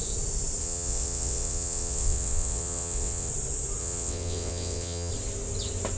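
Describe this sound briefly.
Insects trilling in a steady high chorus.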